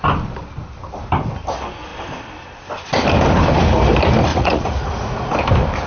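Passenger doors of a JR 205 series electric commuter train opening at a station stop: a sudden rush of air and sliding about two and a half seconds in that dies away over a couple of seconds. It follows a few light knocks.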